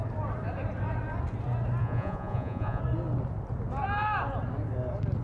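Voices of players and sideline spectators calling out across an open field, with one louder shout about three and a half seconds in, over a steady low hum. A single sharp knock comes shortly after the shout.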